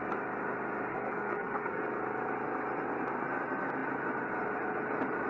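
Go-kart engine running steadily under way, heard loud and close from on the kart, its pitch nearly even throughout.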